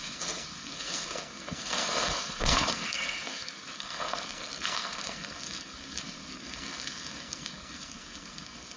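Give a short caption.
Wasps stirred up after their nest in an old trailer was doused with diesel.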